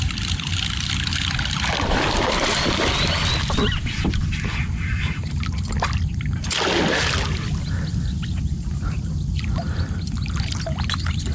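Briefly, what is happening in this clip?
A hooked giant snakehead thrashing and splashing at the water's surface.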